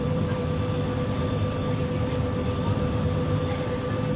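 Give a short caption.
MCW Metrobus's Cummins diesel engine and driveline running steadily with the bus under way.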